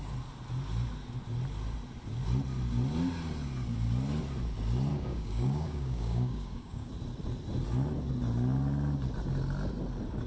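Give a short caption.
Ford Mustang SVO's 2.3-litre turbocharged four-cylinder engine running, freshly started on a new engine harness. It idles and is revved in several short blips that rise and fall.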